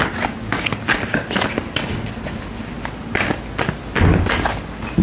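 A deck of tarot cards being shuffled by hand: soft, irregular clicks and rustles of the cards, with a few louder ones in the second half.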